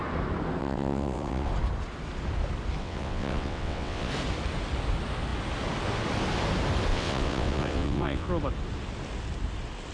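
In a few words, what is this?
ocean surf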